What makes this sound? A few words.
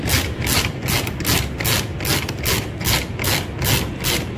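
ratchet wrench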